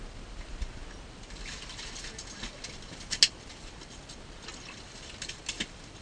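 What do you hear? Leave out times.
Scattered clicks and rustling as fishing gear is handled beside the ice hole.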